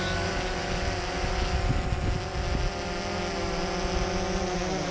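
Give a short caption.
DJI Phantom 3 Pro quadcopter hovering close overhead, its four propellers and motors whining in a steady pitched buzz.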